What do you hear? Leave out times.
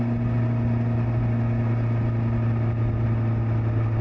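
Suzuki Hayabusa's inline-four engine running steadily at cruising revs, heard from on board the moving motorcycle.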